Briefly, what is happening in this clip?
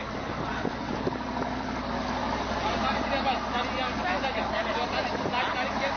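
People talking on a ship's deck over the steady hum of the ship's machinery.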